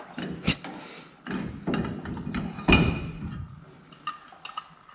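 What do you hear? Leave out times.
Metal tools and brake parts clanking and knocking during work on a race car's locked-up brake caliper.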